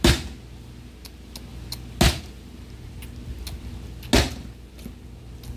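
Axe chopping into a log: three heavy blows, about two seconds apart.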